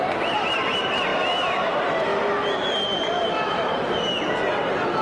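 Arena crowd shouting and cheering during a fight, many voices at once, with a few high-pitched calls rising above the din.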